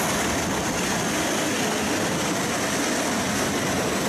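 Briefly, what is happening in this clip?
Siemens Combino low-floor tram running along the line, heard from inside the car: a steady rolling rumble of wheels on rail with a faint high whine.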